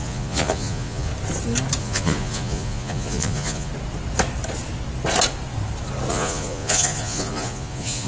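Scattered metallic clicks and knocks of parts and hand tools being handled on the top of a Toyota Hilux engine, with one sharper knock about five seconds in, over a low steady hum.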